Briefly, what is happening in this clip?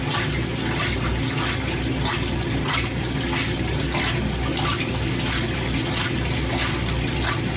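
1976 Hoover 620 top-loading washing machine filling: water pours and splashes into the tub with a steady hiss, over a steady low hum from the machine.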